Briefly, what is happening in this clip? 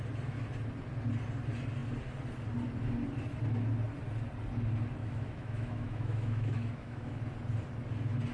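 A passenger boat's engine droning steadily with a low hum, heard from aboard while under way, over a steady rushing hiss of water along the hull.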